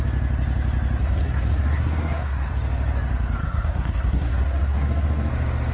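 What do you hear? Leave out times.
Wood-Mizer portable band sawmill running steadily, its engine driving the band blade through a board.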